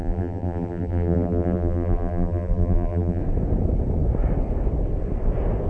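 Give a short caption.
Wind buffeting the microphone of a GoPro on a high-altitude balloon payload in flight.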